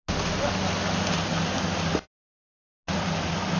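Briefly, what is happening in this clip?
Twin 90 hp outboard motors running at speed over the hiss and rush of the churning wake.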